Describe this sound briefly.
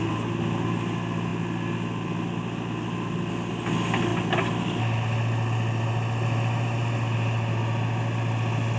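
Diesel engines of a JCB 3DX backhoe loader and a Swaraj tractor running steadily while soil is loaded, with a few sharp knocks.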